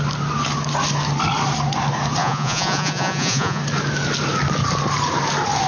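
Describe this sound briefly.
A faint siren wailing.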